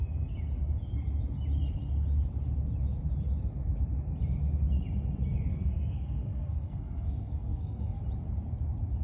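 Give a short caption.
Outdoor riverside ambience: a steady low rumble.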